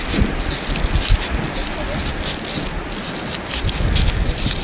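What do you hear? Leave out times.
Felt-tip marker scratching across a nylon banner in short strokes, over low gusty wind noise and faint background voices.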